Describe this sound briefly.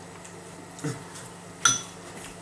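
Metal spoons clinking against cereal bowls during eating of cornflakes: a few sharp, scattered clinks with a brief ring.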